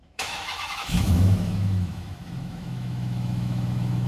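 Ram TRX's supercharged 6.2-litre V8 starting: a short crank that starts suddenly, catching about a second in with a brief rev flare, then settling into a steady idle.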